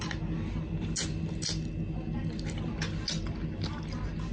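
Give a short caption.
Eating sounds: a metal spoon clicking and tapping on a china plate in scattered sharp clicks.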